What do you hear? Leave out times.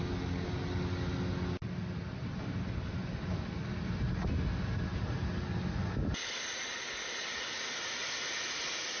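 Oxy-fuel cutting torch hissing steadily as it cuts through thick armour steel plate.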